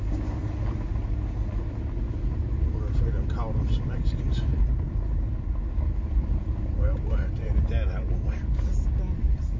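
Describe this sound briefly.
Car driving on a gravel road, heard from inside the cabin.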